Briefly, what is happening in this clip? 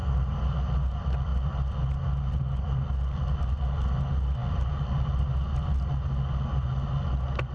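Loud, steady wind rumble buffeting a bike-mounted action camera's microphone as a road bike rides at racing speed, with road tyres rolling on asphalt underneath.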